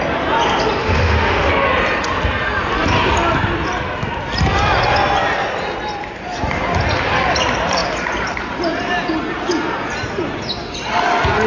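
Basketball dribbled on a hardwood gym floor, single sharp bounces scattered through, over continuous chatter of crowd and player voices in a large echoing gym.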